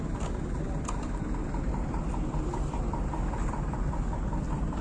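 Steady low rumble of idling truck engines, with a few sharp clicks and a faint quick ticking in the middle.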